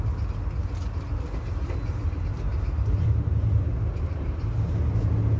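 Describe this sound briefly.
PAZ-320302 bus engine idling, heard from inside the passenger cabin as a steady low rumble.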